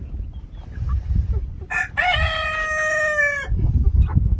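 A rooster crowing once: a single long call of about a second and a half, starting about two seconds in.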